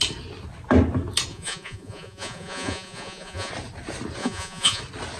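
A sharp knock about a second in as a plastic cup of iced drink is set down on the wooden table, then close-miked chewing with a few small clicks.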